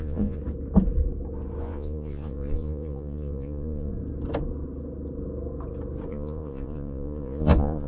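Small boat motor running steadily at a constant pitch, with a low hum under it. A few light knocks come about a second and a half, four and a half and seven and a half seconds in.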